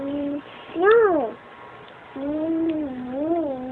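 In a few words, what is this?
child voice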